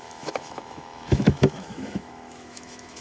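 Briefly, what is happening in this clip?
A few short knocks and clatters in a small inflatable boat.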